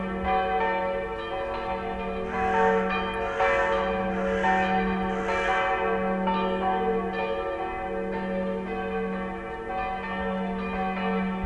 Vereinsgasse, Wien, Австрия - Bell
Bell Sound recorded on a portable recorder Zoom h4n